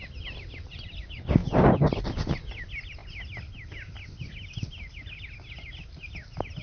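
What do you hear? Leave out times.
A group of grey francolin chicks keeps up rapid, continuous high peeping while foraging.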